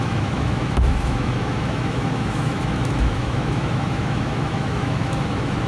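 Steady background hiss, with one sharp click about a second in and a few faint ticks after it, from wire strippers and cable being worked at a plastic electrical box.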